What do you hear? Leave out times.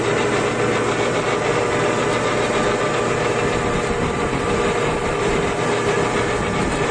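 Başak 2110S tractor engine running steadily under load while driving a Toscano 3500 vertical power harrow and packer roller through dry soil, a dense mechanical drone with a held hum and the clatter of the working harrow.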